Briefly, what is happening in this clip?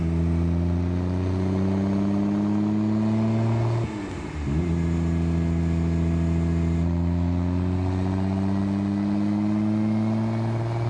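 Nissan R32 Skyline GT-R's twin-turbo RB26 straight-six making a power run on a chassis dyno.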